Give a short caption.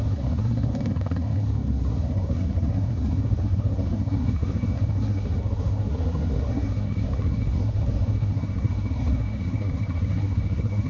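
An off-road vehicle's engine running steadily.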